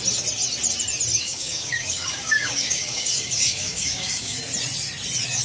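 Many caged birds chirping and twittering at once: a dense, unbroken chorus of quick, high chirps.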